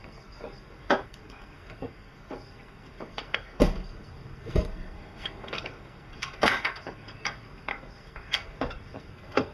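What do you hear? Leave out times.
Irregular metal clinks and knocks as a stuck bolt is worked loose from a car's power steering pump mounting bracket.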